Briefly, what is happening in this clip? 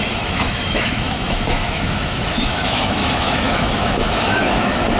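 Passenger coaches rolling slowly along the rails during shunting.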